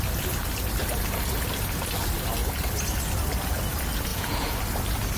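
Steady outdoor background noise: a constant low rumble with a few faint small clicks and ticks.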